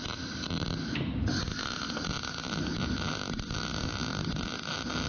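CO2-shielded MIG welding arc crackling steadily as steel wire feeds into a joint, with amperage and wire speed set to match each other. The arc stops briefly about a second in, then restarts.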